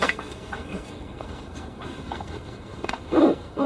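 Fabric carry bag of a folding camping cot being folded over and pressed shut by hand: soft rustling with a knock at the start and a few clicks about three seconds in, then a short voice sound near the end.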